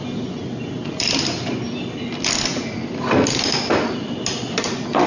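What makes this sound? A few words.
socket wrench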